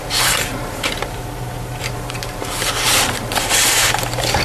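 Soft rustling and light taps of paper and card as a handmade traveler's notebook is handled and turned over. There are short rustles about half a second in and around three seconds in, and a longer one near four seconds.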